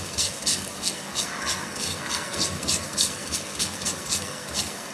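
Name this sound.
wiping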